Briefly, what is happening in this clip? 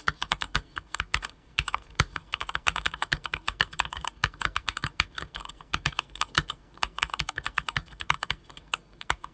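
Typing on a modded CIY X77 mechanical keyboard, run without its shroud, with Gateron Milky Black linear switches and Idobao Black Sakura DSA keycaps: a fast, steady run of key clacks with a couple of short pauses.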